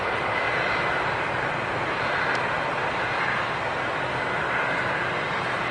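Airbus A320's twin jet engines running as the airliner rolls out down the runway after landing: a steady jet roar with a faint high whine.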